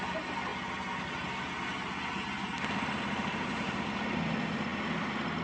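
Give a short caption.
Portable bandsaw mill's gas engine running under load as the band blade saws lengthwise through a beech log.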